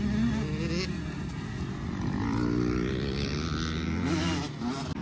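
A dirt bike's engine revving and easing off again and again as it is ridden, its pitch rising and falling with the throttle.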